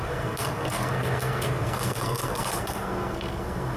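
A scattering of light clicks and ticks, most of them within the first three seconds, as sewing pins are picked up and handled by hand, over a low steady hum.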